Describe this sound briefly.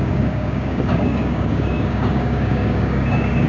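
Diesel engines of a Caterpillar backhoe loader and a 325B tracked excavator running steadily under work, with occasional knocks.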